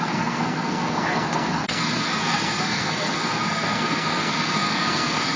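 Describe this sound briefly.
Fire truck engines running steadily at a fire scene.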